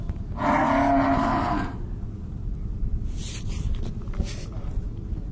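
A Murrah buffalo cow gives one loud moo, about a second and a half long, starting about half a second in.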